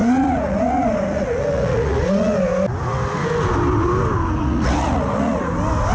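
Brushless motors of a 5-inch FPV racing quadcopter (TBS Mr. Steele Silk motors) whining, the pitch swinging up and down continually with throttle changes, over a rushing noise. The sound jumps abruptly about three seconds in.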